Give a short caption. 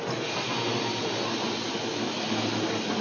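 Vintage electric tramcar running on street track, growing louder as it comes close and passes.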